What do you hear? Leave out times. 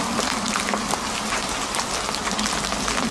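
Wet woodland ambience: scattered water drips ticking over a soft hiss.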